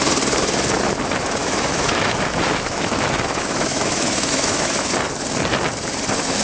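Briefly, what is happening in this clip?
Helicopter hovering low overhead on a long line under a slung concrete load, its rotor and engine running steadily and loud.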